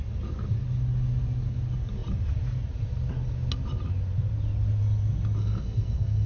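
A steady low rumble with a hum in it. Over it come a few light clicks of a metal spoon against a bowl, the sharpest about halfway through and more near the end.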